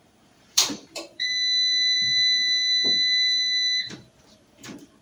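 A switch clicks, then a 5 kW solar inverter's buzzer gives one steady high-pitched beep lasting about two and a half seconds as the inverter powers up on its 48 V battery supply, cut off with a click.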